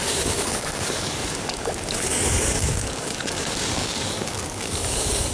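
Water splashing and draining out of a mesh yabby trap as it is pulled up out of a creek.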